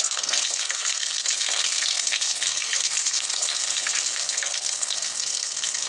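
Crushed garlic cloves sizzling and crackling in hot oil in a non-stick pan, stirred with a spatula during the first few seconds: the garlic browning for the tempering.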